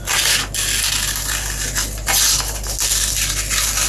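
Scissors cutting around a circle in white paper: a few short snips with the paper rustling as it is turned, over a steady low hum.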